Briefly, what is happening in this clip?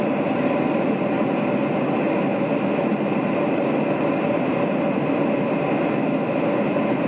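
Steady cabin noise of a four-engined Boeing 747-400 in flight, heard from inside the cabin: engine drone and rushing airflow with a few steady hum tones, unchanging throughout.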